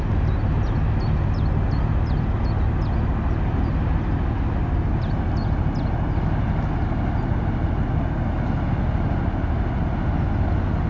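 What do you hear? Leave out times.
Steady low drone of a large motor yacht's engines as the ship passes, an even hum and rumble that holds level throughout.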